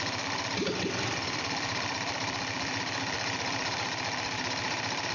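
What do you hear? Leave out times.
Petrol engine converted to diesel.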